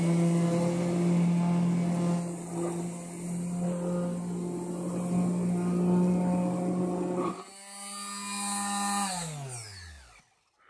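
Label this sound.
palm sander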